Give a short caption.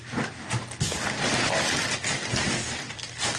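Clear plastic wrap and a cardboard box being handled while a machine is unpacked.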